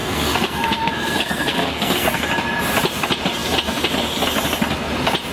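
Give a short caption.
A High Speed Train with Class 43 diesel power cars pulling out.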